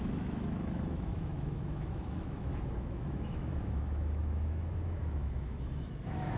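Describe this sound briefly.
Street traffic rumble.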